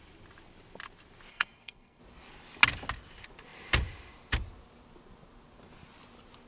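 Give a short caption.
Scattered clicks and dull thumps with soft rustling, a person shifting in a car seat.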